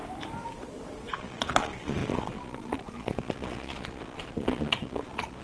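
Close eating sounds: chewing with the mouth, then fingers mixing rice and curry on a plate, making a run of small clicks and squelches. A few faint short tones sound in the background.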